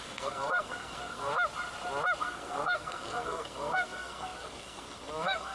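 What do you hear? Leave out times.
A flock of Canada geese honking.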